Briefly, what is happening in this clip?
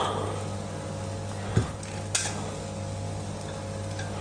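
Waffle batter pouring from a glass jug onto a waffle iron, with a few light clinks and scrapes of a wire whisk against the jug over a steady low hum.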